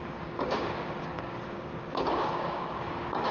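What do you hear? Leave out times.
Tennis rally on a hard court.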